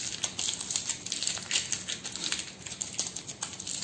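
Parchment paper crinkling in many small, irregular crackles as its ends are folded and twisted shut around a soft butter log.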